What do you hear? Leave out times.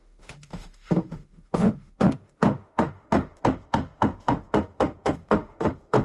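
Hatchet chopping into a log window sill.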